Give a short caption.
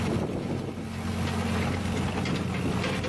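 Yanmar ViO15 mini excavator working, its small diesel engine running steadily while the machine tracks and slews. A few sharp knocks sound over it.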